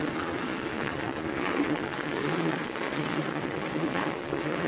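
Fat bike's wide tyres rolling fast over packed snow: a steady hum under a broad hiss, with some wind noise on the microphone.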